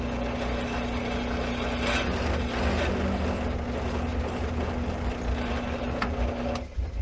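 Drill press running steadily while a plug-cutting bit bores 3/8-inch plugs out of a wooden board. The motor's hum drops away about six and a half seconds in.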